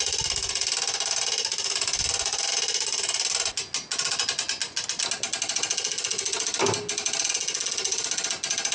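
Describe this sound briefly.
Hand-cranked winch of a manual material lift, its ratchet clicking rapidly as the steel cable winds onto the drum.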